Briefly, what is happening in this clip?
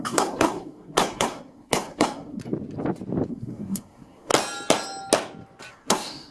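Glock 17 9mm pistol firing a rapid string of shots, mostly in quick pairs with short pauses between groups. After a few of the shots a metallic ring hangs on, typical of hits on steel targets.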